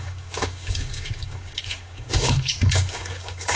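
Hands opening a cardboard Topps Triple Threads box and pulling out the packaged cards: scattered scrapes and taps of cardboard and wrapping, a few louder ones in the second half and the sharpest tap near the end. A steady low hum runs underneath.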